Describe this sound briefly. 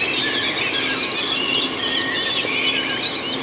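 Small birds chirping and twittering continuously over a faint steady hum.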